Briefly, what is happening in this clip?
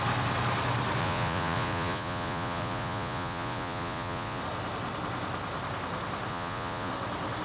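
Decorated passenger coach close by: its engine running steadily, with horn toots and people's voices in a busy mix.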